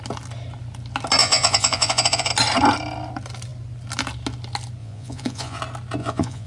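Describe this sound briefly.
A spoon stirring thick fluffy slime in a bowl, clinking and scraping against the bowl's side in irregular bursts.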